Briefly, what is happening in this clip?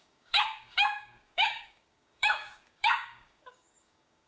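Beaglier puppy play-barking.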